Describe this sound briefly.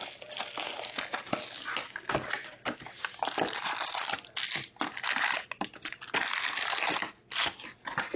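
Foil wrappers of hockey card packs crinkling and tearing as packs are opened, with the cards slid and flicked in the hands, in irregular bursts of rustling with short pauses.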